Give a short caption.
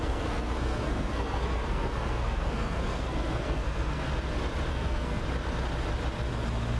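Steady city street traffic noise: a constant rumble of road vehicles, with engines passing by now and then.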